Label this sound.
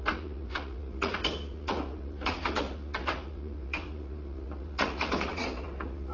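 air hockey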